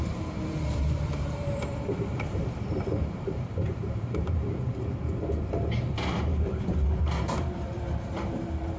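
Chiba Urban Monorail Type 0 car running with a low rumble and a motor whine that falls slowly in pitch as it slows for a station. A few knocks come about two-thirds of the way through.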